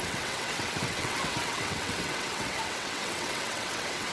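Heavy rain falling steadily on roofs and wet paving, a continuous even hiss.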